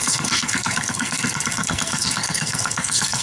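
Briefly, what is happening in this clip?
Wilesco D2 miniature steam engine running: its single oscillating cylinder and brass flywheel make a fast, faint, even ticking.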